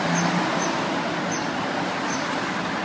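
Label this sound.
bird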